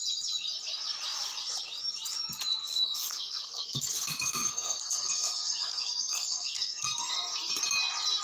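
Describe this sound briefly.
Small birds chirping and twittering in quick repeated trills.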